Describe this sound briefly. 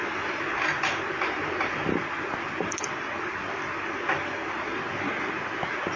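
Gathered satin fabric being handled and shifted at a sewing machine.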